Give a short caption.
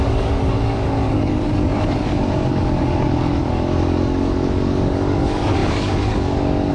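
Dirt bike engine running while riding, its pitch rising and falling a little with the throttle, over a heavy low rumble.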